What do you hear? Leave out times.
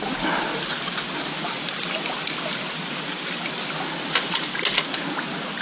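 Gentle water flowing and lapping around a plastic fishing kayak.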